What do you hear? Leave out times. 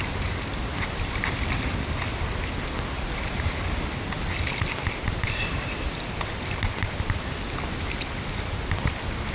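Sea kayak in choppy water.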